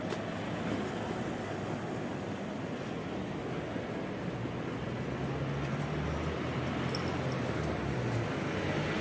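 Busy street ambience: a steady hum of road traffic and running engines, with faint voices, growing slightly louder toward the end.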